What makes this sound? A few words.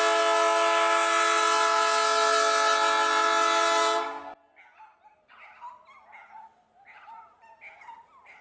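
train horn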